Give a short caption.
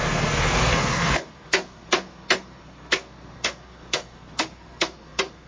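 Heavy dump truck diesel engines running.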